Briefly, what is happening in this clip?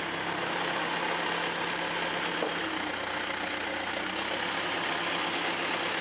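Terex/Fermec backhoe loader's diesel engine idling steadily.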